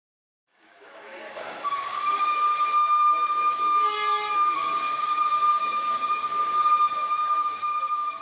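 Steam locomotive whistle blowing one long steady note over a rush of escaping steam. The steam hiss builds up about a second in, and the whistle comes in about two seconds in and holds.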